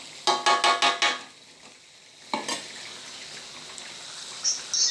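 Metal spatula striking and scraping an aluminium wok a few times in quick succession, each hit ringing. After a single further knock the chicken pieces in kecap sauce sizzle steadily in the pan.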